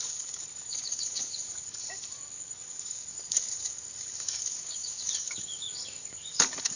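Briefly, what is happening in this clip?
Rustling and brushing of dry reeds and grass as someone moves and handles things in them.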